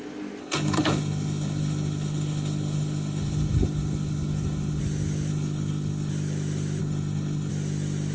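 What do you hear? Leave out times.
A cassette being loaded into a Panasonic RX-DT610 boombox's tape deck: a run of small plastic clicks and clacks.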